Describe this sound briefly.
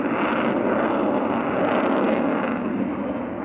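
Sukhoi Su-27P jet fighter's twin turbofans during a display pass.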